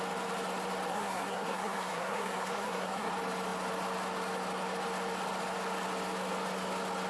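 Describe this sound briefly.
Kubota ARN460 rice combine's diesel engine and harvesting machinery running steadily under load while cutting rice, heard from inside the cab: a constant loud drone with a steady low hum.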